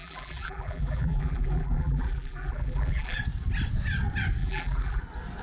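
Dogs in a shelter barking and whimpering: short repeated calls over a steady low rumble, which is the loudest sound here.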